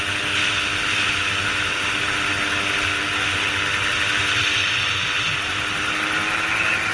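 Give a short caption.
Gyroplane engine and propeller running steadily in flight, recorded on board.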